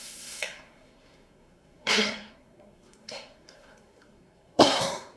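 Fine mist hissing from a face spray bottle, cutting off about half a second in. Then come four short, sharp bursts of breath from a person who has sprayed it into her nose, the loudest about four and a half seconds in.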